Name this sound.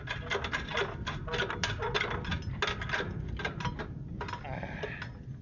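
metal knocking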